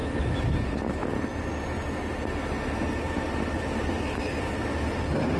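Concrete mixer truck's diesel engine running with a steady low rumble. A few sharp knocks sound through it, the loudest about five seconds in.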